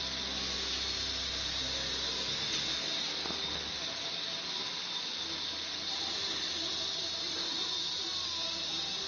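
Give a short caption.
Märklin Z-scale model trains running: a steady high-pitched whine over hiss, with a low motor hum that shifts in pitch.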